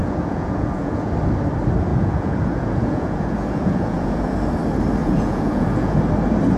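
InterCity 225 train, Mk4 coaches propelled by a Class 91 electric locomotive, moving past along a station platform: a steady rumble of wheels on rail that grows louder toward the end as the locomotive draws near.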